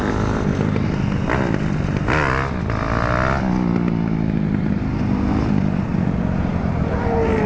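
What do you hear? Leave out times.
Motorcycle engine running under way, revving up and easing off, its pitch climbing and dropping back several times through the half-minute.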